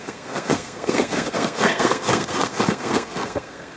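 Close-up rustling and crinkling of nylon fabric and gear being handled and shuffled, in irregular bursts that stop about three and a half seconds in.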